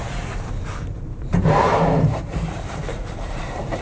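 Rubbing and scraping as hands work on the UP Box 3D printer's steel guide rods, greasing them with tissue and handling the print head carriage, with a louder rub about one and a half seconds in.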